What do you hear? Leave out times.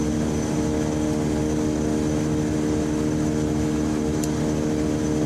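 Twin Pratt & Whitney PT6A turboprop engines of a Beechcraft King Air 90 running steadily at idle, heard inside the cockpit as a loud, even propeller drone with a faint high turbine whine.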